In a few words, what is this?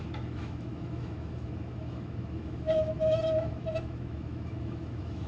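rotary tool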